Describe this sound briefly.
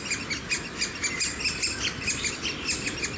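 Great spotted woodpecker nestlings begging at the nest as an adult feeds them.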